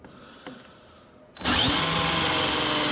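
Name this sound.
drill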